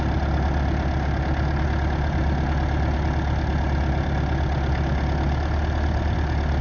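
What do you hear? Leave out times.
Massey Ferguson 35 tractor engine running steadily under load as it pulls a two-furrow mounted plough through the soil.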